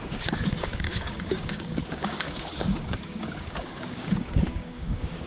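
Choppy water slapping against a fishing boat's hull, with splashes from a hooked walleye thrashing at the surface beside the boat and wind buffeting the microphone. Several sharp knocks or splashes stand out, the strongest near the end.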